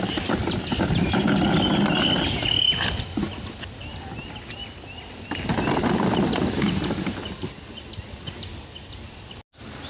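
Ripe tomatoes tumbling from a bucket into a plastic crate about five and a half seconds in, over small birds chirping in the background. The sound cuts out for an instant twice.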